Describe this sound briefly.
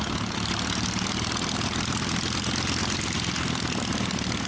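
Cessna 305C Bird Dog's six-cylinder Continental O-470 engine and propeller running steadily as the light aircraft flies past.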